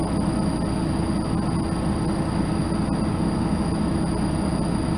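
Inside a 1999 MAN NG312 articulated city bus running on the road: steady engine and drivetrain noise with road rumble, a constant low hum and a thin high whine.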